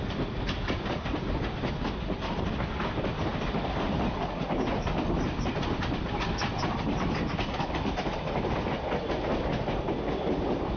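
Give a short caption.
Railroad passenger car rolling along at speed, heard from beside the car: a steady rumble of steel wheels on the rails with clicks and clacks over the rail joints.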